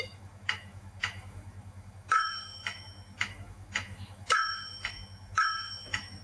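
Recorded rhythm exercise: a steady ticking guide beat, about two clicks a second, with a struck metal triangle ringing out over it three times. The first strike comes a little past two seconds in, and the last two come about a second apart near the end.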